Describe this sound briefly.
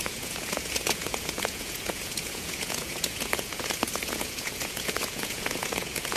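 Steady rainfall: a constant hiss with many separate drops ticking through it, unchanging throughout.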